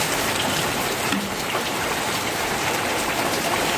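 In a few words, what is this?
frying pan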